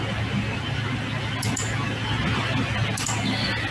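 Two pairs of quick clicks at a computer, about a second and a half apart, over near silence.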